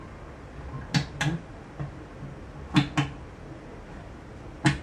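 Metal push buttons on a stainless-steel escape-room memory box clicking as they are pressed: three pairs of sharp clicks about two seconds apart, as the remembered light sequence is keyed in.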